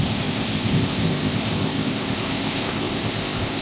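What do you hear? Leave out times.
Pressure cooker hissing steadily as it vents steam under pressure, a high, even hiss with a steady low hum beneath.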